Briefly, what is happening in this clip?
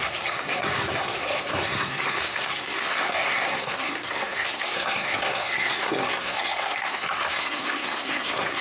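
Spice-coated chicken pieces deep-frying in hot oil: a steady crackling sizzle, with now and then a clink or scrape of a metal slotted spoon turning the pieces over.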